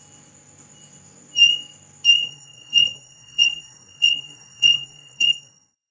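Piezo buzzer of a homemade LDR light-sensor alarm beeping while a flashlight shines on its sensor. A few faint beeps come first, then seven loud high beeps at about one and a half a second, stopping shortly before the end.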